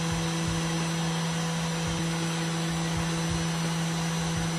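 Stock 400 W spindle motor of a desktop CNC router running at its top speed of 10,000 RPM: a steady hum with a light hiss.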